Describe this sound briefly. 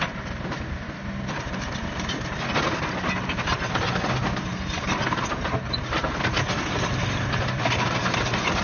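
Kobelco SK60 mini excavator's diesel engine running steadily while the machine works, with irregular metal clanks and knocks over it.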